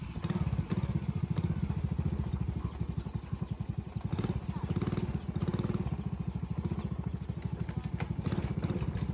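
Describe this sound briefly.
Honda motorcycle engine running steadily while the machine rides along with its sidecar, with a few knocks and rattles from the ride.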